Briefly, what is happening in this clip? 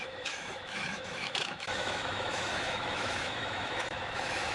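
Hand-held turning tool cutting a spinning wooden blank on a wood lathe: a continuous scraping, rasping cut with a steady hum underneath.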